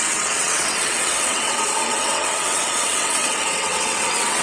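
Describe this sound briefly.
Circular table saw running with a steady high whine as board panels are pushed through the blade.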